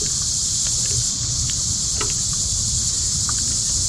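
Steady chorus of insects at dusk: an even, high continuous trilling hiss, with a low rumble underneath and a few faint ticks.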